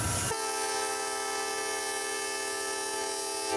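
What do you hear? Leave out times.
Norfolk Southern diesel freight locomotive passing close, its air horn sounding a grade-crossing pattern: two long blasts, a short one.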